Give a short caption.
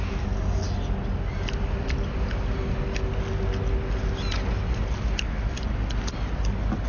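Chewing and sucking on a whole cooked octopus: scattered wet mouth clicks and smacks over a steady low rumble with a faint hum.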